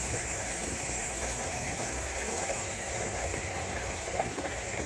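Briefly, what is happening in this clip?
Steady rushing of a river flowing past the bank.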